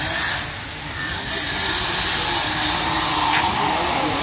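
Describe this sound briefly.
Steady outdoor hiss with faint distant voices.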